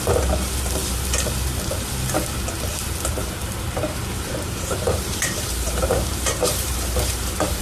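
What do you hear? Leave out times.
Chopped onion and garlic sizzling in hot oil in a nonstick pan, with a spatula stirring and scraping against the pan in many short clicks.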